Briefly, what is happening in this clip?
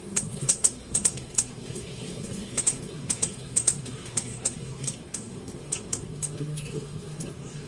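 Many hummingbirds chipping and twittering around a cluster of feeders.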